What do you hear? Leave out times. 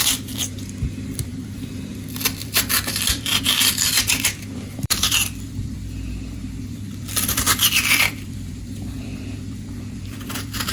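A small kitchen knife carving the flesh out of raw peeled potato halves.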